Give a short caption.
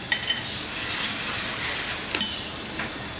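Eating from a ceramic plate: a series of short, sharp clinks and taps of a spoon and fingers against the plate, about a dozen spread out.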